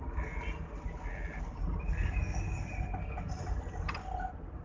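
Steady low rumble of a moving vehicle's engine and tyres on the road, heard from inside the vehicle, with faint traffic sounds around it.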